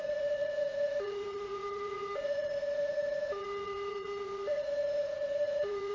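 Wantech railway level-crossing alarm sounding its two-tone warning, stepping between a low and a high tone about once a second. It signals that the barrier is down and a train is approaching.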